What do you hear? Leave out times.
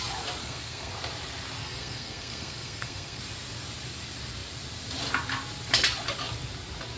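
Potato fries deep-frying in hot oil in a large wok, with a steady sizzle.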